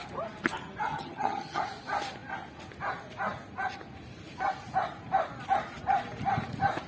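A dog barking repeatedly, a little under three short barks a second, all at the same pitch, with a brief pause about four seconds in.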